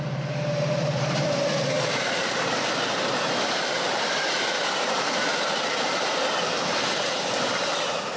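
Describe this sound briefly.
Metra diesel commuter train running through the station at speed without stopping. A low engine drone grows as it approaches.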